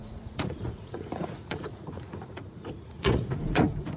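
A fabric carry bag with straps handled on a truck's cloth seat: a few light knocks and rustles, then two louder thumps about half a second apart a little over three seconds in.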